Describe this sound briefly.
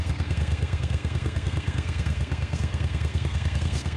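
1974 Ducati 750GT's air-cooled 90-degree V-twin running through stainless Conti-replica mufflers: first under way on the road.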